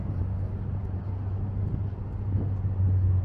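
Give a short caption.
Street traffic noise from a road beside the footpath.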